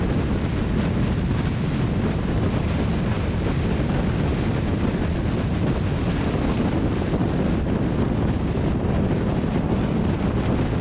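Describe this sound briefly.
Steady wind and road rumble from a car driving on a highway, with wind rushing over the microphone.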